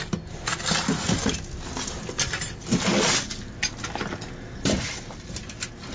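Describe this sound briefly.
Steel shovel scraping and striking broken rock by hand, with rock clattering: irregular metallic clinks and scrapes, some strikes louder than others.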